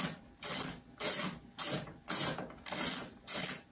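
A ratcheting hand tool worked back and forth at a boiler gas valve, about seven strokes at roughly two a second, each a short burst of clicking. It is unscrewing the cap that covers the valve's low fire adjustment screw.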